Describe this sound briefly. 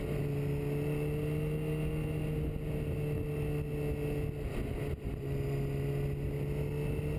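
Motorcycle engine running under way, its revs climbing and dropping several times as it rides through bends, over a steady rush of wind noise.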